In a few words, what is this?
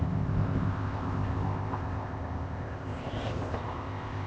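traffic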